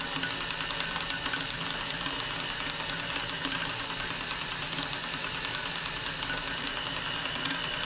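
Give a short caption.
Electric drill spinning a stirring rod in a full glass carboy of wine, running steadily with a high whine, to mix in the freshly added F-packs.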